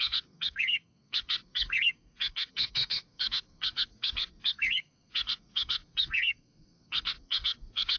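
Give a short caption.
Sooty-headed bulbul (kutilang) calls played as a bird-lure recording to draw in wild bulbuls: dense, rapid chirping notes.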